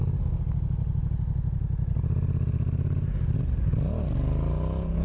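Yamaha XSR 700's parallel-twin engine being opened up hard to pop the front wheel up in a short wheelie. The engine note swings up and down about three and a half seconds in.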